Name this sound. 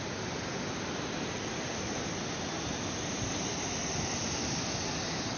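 fountain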